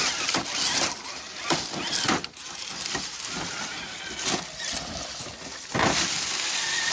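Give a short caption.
An RC rock crawler clambering over rocks: a handful of sharp knocks and clacks of its tyres and chassis on rock.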